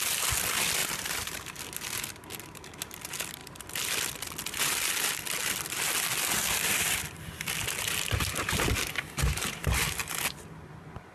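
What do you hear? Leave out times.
Plastic packaging film and bubble wrap crinkling in repeated bursts as plastic-wrapped vegetables such as a napa cabbage are handled and moved around in a cardboard box.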